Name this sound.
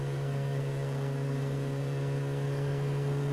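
scooter engine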